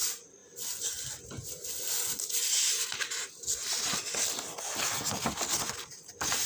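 Sheets of printed paper rustling and crinkling unevenly as they are handled and shifted, with a few light clicks.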